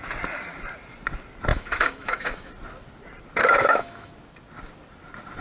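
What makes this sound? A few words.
howitzer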